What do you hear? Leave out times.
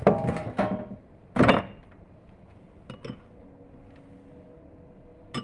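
Kitchenware clatter: a whole raw chicken and a baking tray are handled with a series of knocks.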